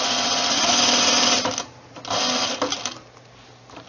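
Juki industrial sewing machine stitching in two runs: a steady run of almost two seconds, a short pause, then a brief second run before it stops.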